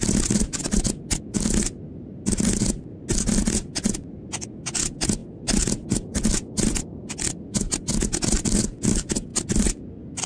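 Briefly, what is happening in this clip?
Computer keyboard typing: quick runs of keystroke clicks in irregular bursts, with short pauses between them.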